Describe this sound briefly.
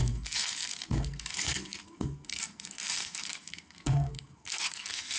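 Plastic 3x3 Rubik's cube being turned by hand: a quick, irregular run of clicking and clacking layer turns.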